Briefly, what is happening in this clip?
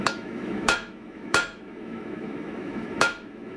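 Hand hammer blows on a red-hot bar of H13 steel stood on end on the anvil, upsetting it.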